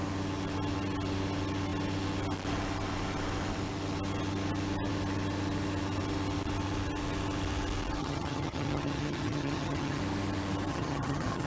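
Powered parachute's rear-mounted engine and pusher propeller running steadily at cruise power, a constant drone heard from the cart seat.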